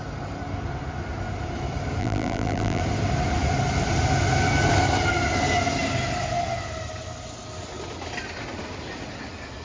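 A CSX GE diesel locomotive approaches and passes at speed. Its engine hum and whine swell to their loudest about four and a half seconds in, and the whine drops in pitch as it goes by. Then double-stack intermodal cars roll past with steady wheel-on-rail noise.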